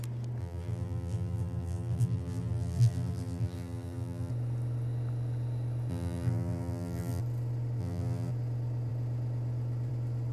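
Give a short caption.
ACME Engineering & Manufacturing Corp. ceiling exhaust fan running with a steady low hum over the rush of air.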